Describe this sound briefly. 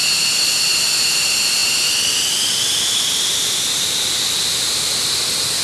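F-15 fighter's jet engines running at ground idle: a steady high-pitched whine over a hiss.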